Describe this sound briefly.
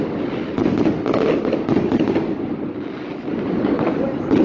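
Fireworks display.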